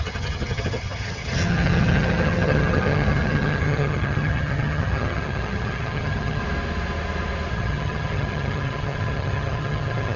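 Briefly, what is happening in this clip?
Mercedes G500 V8 cold start.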